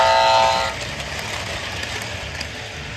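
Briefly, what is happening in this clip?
American Flyer S-gauge toy trains running on the layout track with a steady rail and motor noise.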